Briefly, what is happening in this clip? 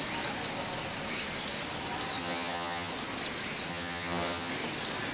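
Chorus of singing insects, crickets or their kin: one steady high-pitched trill without a break, with scattered short chirps higher up.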